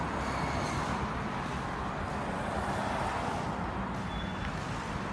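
Steady road traffic noise: cars driving past on a busy multi-lane city road, a continuous rumble and hiss without breaks.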